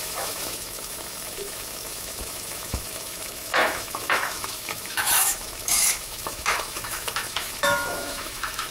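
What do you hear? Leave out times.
Cooking at a stovetop: a faint steady sizzle of food frying, with scattered short clinks and scrapes of utensils against pots and pans.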